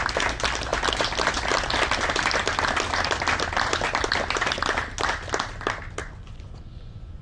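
A small audience applauding. The claps thin out and stop about six seconds in.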